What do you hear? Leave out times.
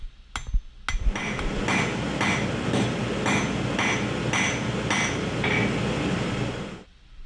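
Hammer blows on a red-hot steel knife blank: a few single strikes.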